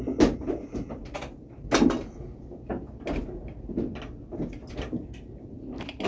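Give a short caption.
The wooden running gear of a windmill turning: wooden cogs meshing with a spinning lantern pinion give irregular knocks and creaks.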